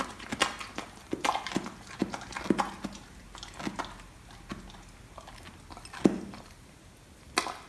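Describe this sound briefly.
A Weimaraner crunching a raw carrot stick.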